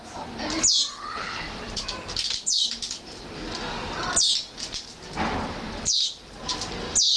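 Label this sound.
sparrow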